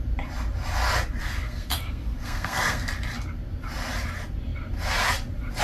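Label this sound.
dog brushing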